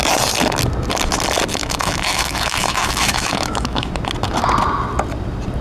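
Small metallic foil wrapper crinkling and tearing as fingers peel it open, in dense irregular crackles that thin out near the end.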